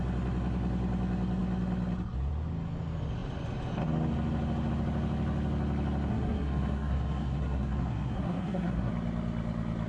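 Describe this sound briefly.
Caterpillar C-15 diesel engine of a Kenworth T800 semi pulling an end dump trailer, heard from inside the cab.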